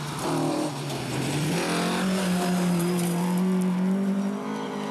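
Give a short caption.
A rally car's engine revving hard as the car comes up the stage.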